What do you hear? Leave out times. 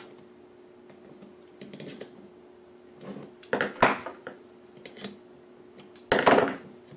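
Metal parts of a KitchenAid A9 coffee mill's motor being handled and worked apart on a workbench as bent tabs are straightened: scattered clicks, taps and clinks.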